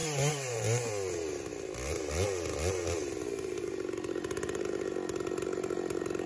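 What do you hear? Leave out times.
Two-stroke Stihl chainsaw cutting through a log.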